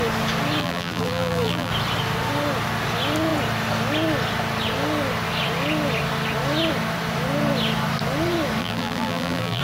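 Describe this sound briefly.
Pigeon cooing.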